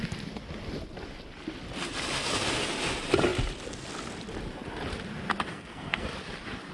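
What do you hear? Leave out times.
Handling noise: rustling of a jacket and plastic bag as a camera is turned over in the hands.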